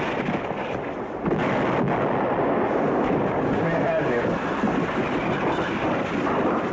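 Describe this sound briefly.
Artillery barrage on a wartime TV soundtrack: shell explosions and gunfire in a dense, continuous din, cut by many sharp reports.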